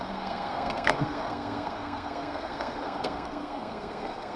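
Steady rush of river current flowing past the boat and a rock, with a single sharp click about a second in.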